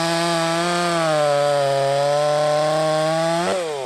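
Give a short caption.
Ported Echo CS-355T, a 35cc two-stroke top-handle chainsaw with a 16-inch bar and 3/8 low-profile chain, bucking firewood logs.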